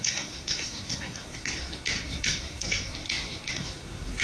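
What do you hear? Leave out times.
A cat chewing and licking up small pieces of soft food from a plate, close up: a faint, irregular run of small wet clicks and smacks from its mouth.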